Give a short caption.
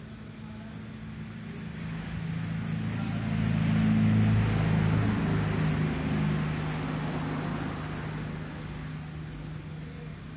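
A motor vehicle passing outside.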